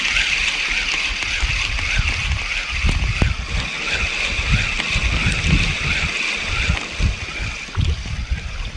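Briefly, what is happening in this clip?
Spinning reel being cranked to wind in line.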